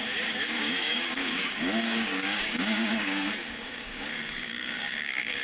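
Motocross bike engine revving up and down as the rider works the throttle, heard from a camera mounted on the bike, with a steady hiss of wind over the microphone. The pitch climbs and drops several times about two seconds in.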